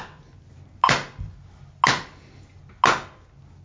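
Metronome set to 60 BPM clicking once a second, four sharp clicks, with a hand tapping on a leg in time with it.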